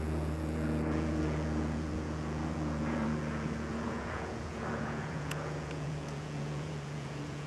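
Propeller plane flying low overhead: a steady, deep engine and propeller drone that slowly fades as it moves away.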